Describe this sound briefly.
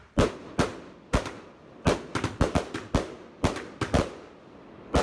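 God of Thunder firework cake from Cosmic firing shot after shot.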